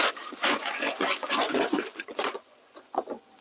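Kitchen handling sounds: a loud scraping rustle, then a string of sharp knocks and clatters from utensils and containers on the counter and pan.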